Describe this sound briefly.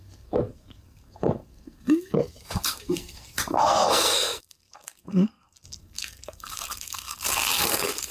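Crispy-coated fried chicken being bitten into and chewed close to the microphone.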